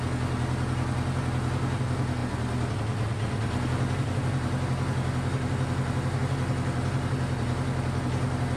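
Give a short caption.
Honda CB500 air-cooled inline-four engine running at a fast idle, firing on all four cylinders.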